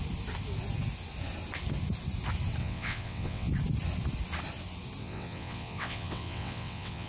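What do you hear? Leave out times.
Steady high insect drone.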